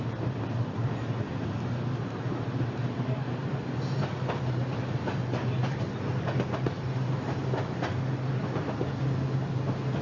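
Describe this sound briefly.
Open-sided electric streetcar running along the track, heard from aboard: a steady rumble of wheels on rail with a low steady hum and frequent clicks.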